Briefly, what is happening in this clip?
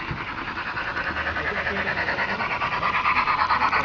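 HO-scale model train running along the track.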